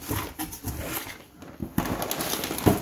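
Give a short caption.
Packaging rustling and knocking as items are rummaged through in an open cardboard shipping box, with plastic bags crinkling and jars bumping, in irregular bursts.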